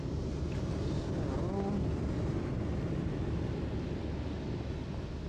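Ocean surf breaking and washing up the beach, with wind rumbling on the microphone. The surf swells to its loudest about a second in, then eases.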